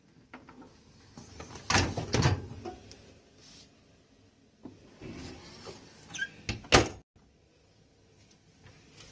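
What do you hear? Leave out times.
Knocks and metallic clatter from a compact Electrolux countertop dishwasher being handled.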